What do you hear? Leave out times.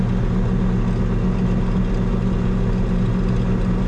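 A John Deere combine runs steadily while its unloading auger pours shelled corn into a grain wagon, heard from inside the cab.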